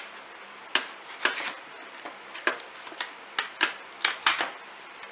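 Plastic blister pack and its cardboard backing being pried and torn open by hand, giving a string of irregular sharp crackles and snaps, about a dozen in all.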